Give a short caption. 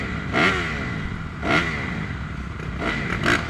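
A field of motocross bikes on the starting line, engines idling and repeatedly blipped.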